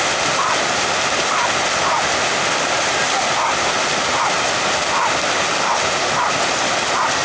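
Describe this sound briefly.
Steady rushing splash of a pack of finswimmers kicking through lake water.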